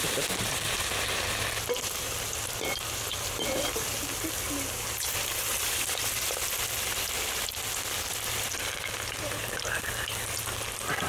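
Semolina vadas deep-frying in hot oil: a steady sizzle with scattered pops and crackles, a little louder in the first second.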